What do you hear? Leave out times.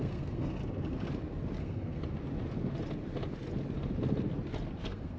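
A vehicle driving over a rough gravel dirt road, heard from inside the cab: a steady low rumble of engine and tyres, with scattered ticks and knocks throughout.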